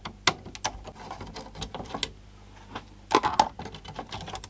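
Sharp plastic clicks and knocks as a CD player's front-panel circuit board and plastic front panel are worked loose and lifted off, with a louder burst of clatter about three and a half seconds in.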